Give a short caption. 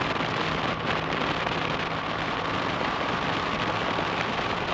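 Freshly rebuilt BSA A65 Thunderbolt's 650 cc parallel-twin engine running steadily on the move, under heavy wind rush over the microphone.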